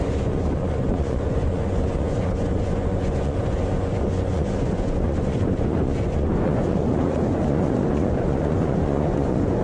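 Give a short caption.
Motorcycle engine held at steady high speed, around 160 km/h, under heavy wind rush on the onboard microphone.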